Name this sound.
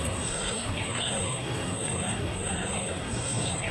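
birds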